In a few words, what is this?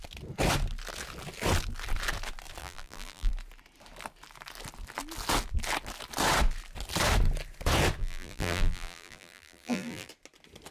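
velcro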